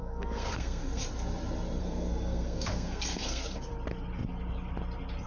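Toilet in an M7 railcar restroom flushing, a rush of water over the car's steady running rumble, with a few sharp knocks; the rush fades about two-thirds of the way in.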